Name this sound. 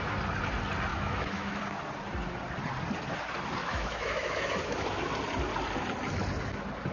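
whirlpool tub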